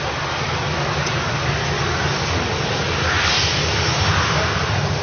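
Jet airliner engines: a loud, steady rumble with a rushing hiss that swells about two and a half to three and a half seconds in.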